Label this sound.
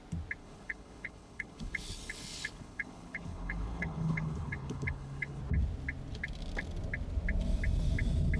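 turn signal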